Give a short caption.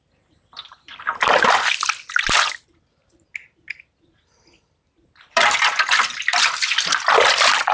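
Muddy water sloshing and splashing in quick, irregular bursts, with some squelching of mud, as a hand gropes in a flooded hole in the ground for catfish.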